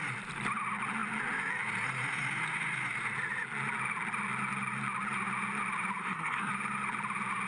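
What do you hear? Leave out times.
Radio-controlled car's motor heard up close from onboard, whining steadily, its pitch rising and falling again and again with the throttle as it drives through shallow water and over grass.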